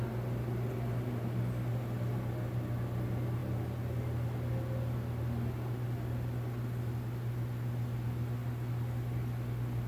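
A steady low hum with a faint hiss behind it, unchanging throughout, with no distinct handling sounds standing out.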